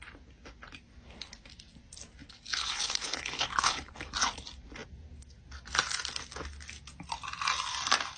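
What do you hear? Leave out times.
A person biting and chewing crispy breaded fried food.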